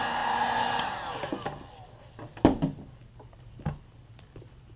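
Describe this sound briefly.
A few light snips of small scissors trimming the film.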